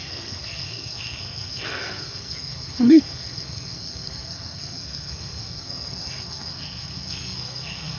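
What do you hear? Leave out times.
Steady chorus of insects, a continuous high buzz with a fast pulse.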